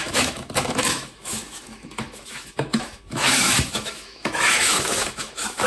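Cardboard Lego Classic box being pried open by hand: the lid and flaps scrape and rub against each other, with a sharp crack about a second in and longer scraping rustles in the second half.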